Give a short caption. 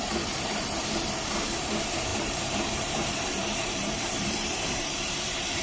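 HighTex 733-30 long-arm extra heavy duty lockstitch sewing machine, with its large oscillating shuttle hook and alternating presser foot, stitching through a thick stack of fabric layers over a steady hiss.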